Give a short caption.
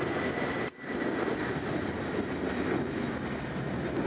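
Jet airliners taking off at high thrust.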